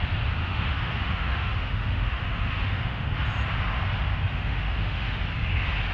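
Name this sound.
steam locomotive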